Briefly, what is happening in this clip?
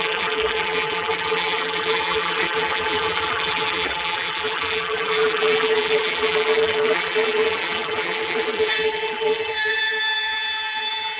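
Table-mounted router running at speed with a steady high whine.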